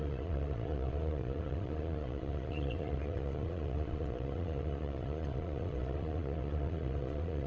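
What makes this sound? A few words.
hum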